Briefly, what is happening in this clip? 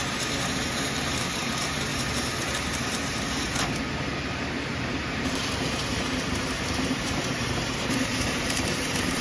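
Stick welding arc with 7018 electrodes crackling and sizzling steadily as overhead welds are run, with a couple of brief lulls.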